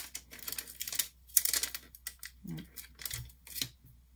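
Quick light clicks and clatter of clear plastic stamp sets being handled and sorted on a wooden desk, stopping about four seconds in.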